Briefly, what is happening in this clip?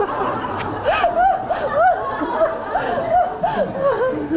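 People laughing together, in a run of short, repeated giggles and chuckles.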